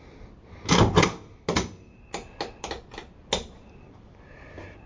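Sharp metallic clicks from a Lynx 12 AK-style shotgun's action as it is cycled and its Tapco G2 trigger is dry-fired and reset. Two loud clicks come about a second in, then a quick run of eight or so lighter clicks over the next two seconds.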